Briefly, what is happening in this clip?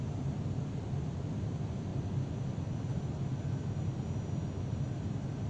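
Steady cockpit noise of an Airbus airliner on final approach: engine and airflow noise, with a faint steady high whine.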